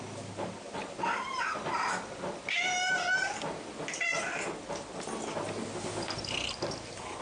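Orange-and-white tabby cat meowing insistently, three meows in a row, the middle one, about three seconds in, the longest and loudest.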